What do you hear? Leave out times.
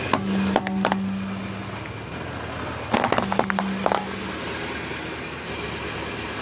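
A car tyre rolls over and crushes plastic felt-tip markers and other small objects, giving several bouts of sharp cracking and snapping with pauses between them. Under it all runs the low steady hum of the car's engine.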